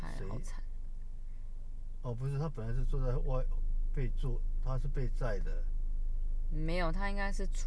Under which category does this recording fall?
Soundscapes > Urban